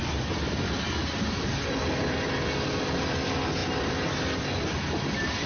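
Freight train of open-top hopper cars rolling past at close range: a steady loud rumble and clatter of steel wheels on the rails. A whine of several tones joins in about one and a half seconds in and fades out about four and a half seconds in.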